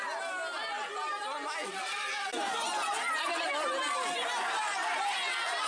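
A celebrating crowd of many voices shouting over one another, getting louder about two and a half seconds in.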